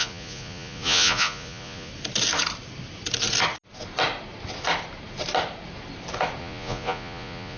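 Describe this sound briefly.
Kitchen knife dicing a peeled onion on a glass cutting board.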